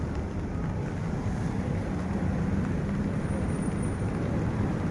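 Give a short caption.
Steady rumble of road traffic.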